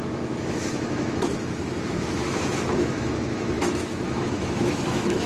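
Automatic concrete mixer's engine running steadily, with a few sharp clanks as wet concrete and stones slide off the chute into a metal trolley.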